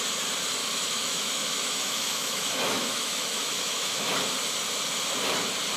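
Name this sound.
jet engine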